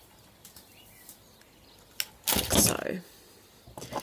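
A single sharp snip about two seconds in: flush cutters cutting half-millimetre fine silver wire off flush with the wood. A brief louder burst of noise follows just after.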